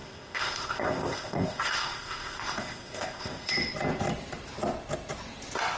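Metal spoon scooping brown sugar out of a plastic tub and knocking and scraping against a small ceramic bowl: irregular light clinks, some ringing briefly, the sharpest about three and a half seconds in.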